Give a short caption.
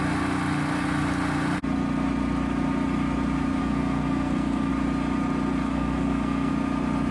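An engine idling steadily with an even hum.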